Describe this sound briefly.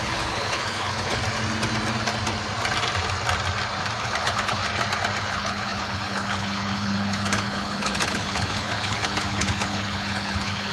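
Model trains running on the track: a steady electric motor hum that swells and fades, with light clicks of wheels passing over rail joints and points.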